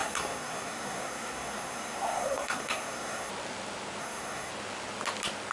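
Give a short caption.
DEVE illuminated elevator call button being pressed and released: three paired clicks, in and out.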